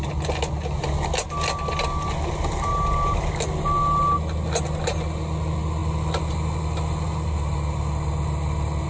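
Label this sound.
excavator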